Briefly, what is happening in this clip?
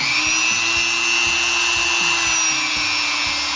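Dremel rotary tool driving a felt polishing cone through its flex shaft. It spins up with a rising whine as it is switched on.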